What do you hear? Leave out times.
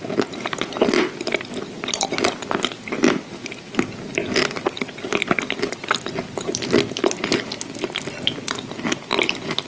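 Close-miked chewing of a thick cream with crunchy nut crumbs mixed in: many irregular crunches and clicks.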